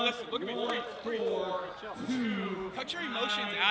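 Men's voices talking indistinctly in a close group, at a moderate level. Near the end one man's voice starts speaking up clearly.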